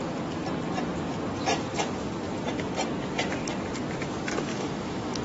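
Cat eating from a stainless steel bowl of wet food and dry kibble: small, irregular clicks of chewing and licking, with a couple of louder clicks about one and a half seconds in.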